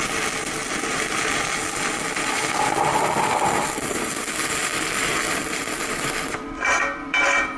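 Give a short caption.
Stick-welding arc of a nickel-free cast iron electrode (Blue Demon Castarc ESt) crackling steadily as it lays one pass along a ground-out crack in a preheated cast iron exhaust manifold.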